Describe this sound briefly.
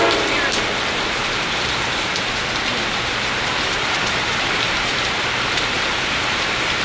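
Heavy rain hissing steadily.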